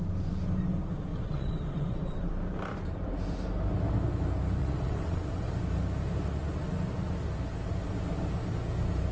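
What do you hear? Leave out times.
Interior sound of a Scania N94UB double-decker bus under way: its diesel engine drones steadily.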